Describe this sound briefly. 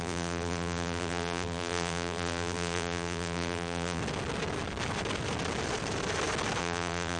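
Steady helicopter cabin noise in flight: the rotor and turbine drone without a break, with a faint steady high tone on top.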